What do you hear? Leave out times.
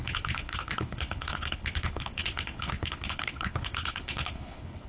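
Fast typing on a Tofu60 Redux mechanical keyboard with MZ Z1 switches, ABS double-shot Cherry-profile keycaps and an FR4 plate in a foam-dampened case: a dense, continuous stream of keystrokes.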